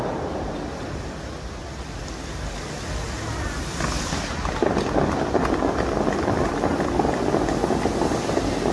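Dubai Fountain's water jets rushing and splashing down into the lake, a dense steady wash of water noise that swells and grows louder about halfway through, with wind buffeting the microphone.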